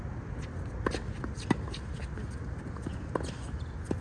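Tennis ball struck by rackets several times in a doubles rally, as sharp pops, the loudest a little under two seconds in. Between the shots, players' shoes scuff on the hard court.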